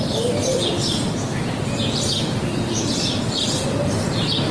Sound effects > Animals
Sparrows doves 01 2022.04
Strong, noisy ambience. Sparrows and doves from the neighborhood. Morning recording if i recall.
ambience, birds, dove, sparrow